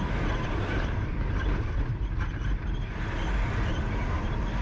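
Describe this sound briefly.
MINI John Cooper Works Buggy rally raid car driven at speed over a rough dirt desert track, heard from inside the cockpit: loud engine and drivetrain noise mixed with gravel and road noise and scattered knocks from the bumps.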